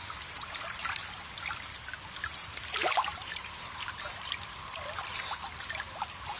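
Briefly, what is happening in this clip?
An otter splashing and sloshing in shallow stream water, with irregular louder splashes over a steady trickle of flowing water.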